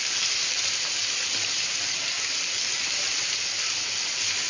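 Chopped onions, garlic, turmeric and green chillies sizzling steadily in hot oil in a frying pan while they are stirred with a spatula.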